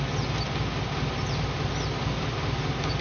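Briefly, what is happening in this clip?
Truck engine idling steadily, with short bird chirps now and then over it.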